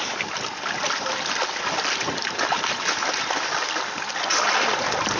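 Icy water sloshing and splashing around a bather dunking under in an ice hole, with scattered small splashes and a louder splash of water about four and a half seconds in.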